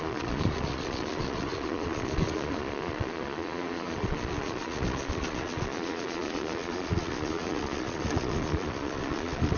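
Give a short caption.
Fast back-and-forth rubbing of a colouring stick shading on drawing paper, with soft knocks now and then as the strokes press the paper against the surface below.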